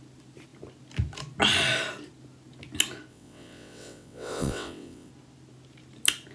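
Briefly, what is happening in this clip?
Close-miked mouth sounds of a person chewing food, with scattered wet smacks and clicks and a few louder noisy bursts.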